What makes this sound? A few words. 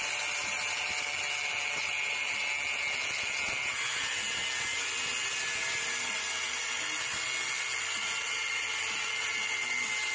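angle grinder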